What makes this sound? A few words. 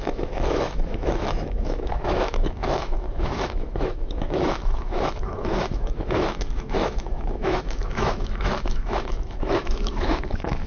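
ice chewing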